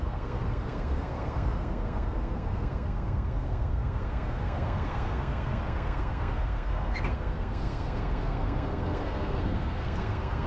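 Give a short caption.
Steady road and engine rumble of a car driving in city traffic.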